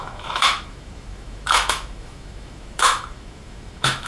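Tokyo Marui USP Compact airsoft pistol being worked by hand, its slide and action giving four sharp clacks about a second apart.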